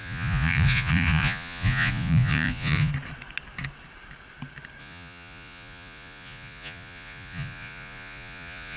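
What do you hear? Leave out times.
Traffic on a wet road: tyre hiss and spray from passing cars, swelling and fading for much of the time.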